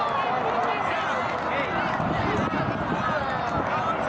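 Overlapping, indistinct shouts and calls of young players and sideline spectators at a youth football match, over a steady outdoor background.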